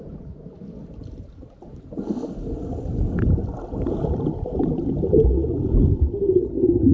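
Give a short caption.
Muffled underwater gurgling and bubbling as a snorkeler swims and breathes out.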